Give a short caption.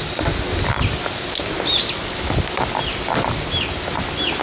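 Outdoor ambience of a small bird chirping repeatedly in short, high, down-hooked calls, with scattered clicks.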